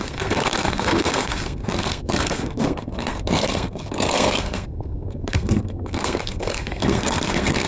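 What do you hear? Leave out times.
Plastic packaging crinkling and rustling in irregular bursts as milk powder pouches and their plastic wrapping are handled and lifted out of a cardboard box.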